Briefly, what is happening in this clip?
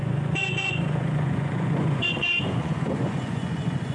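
KTM Duke single-cylinder engine running steadily while riding slowly.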